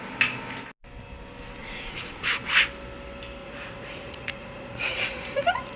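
A person blowing on a forkful of hot soupy noodles to cool it, in a few short puffs of breath. A brief low rumble comes about a second in, and a faint rising squeak comes near the end.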